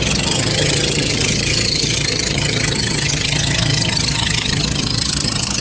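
Boat engine running steadily with a low, throbbing rumble, over an even hiss.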